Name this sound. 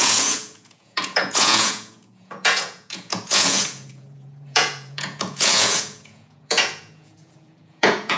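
hand tools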